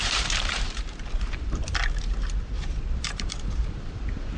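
Dry leaves and twigs crunching and rustling underfoot while walking through leaf litter, with a few sharper snaps about two and three seconds in.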